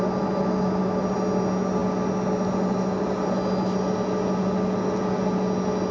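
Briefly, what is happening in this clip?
Cabin noise inside a Bombardier CRJ200 regional jet while taxiing: its two rear-mounted turbofan engines running steadily, a constant loud hum with several held tones and a faint high whine.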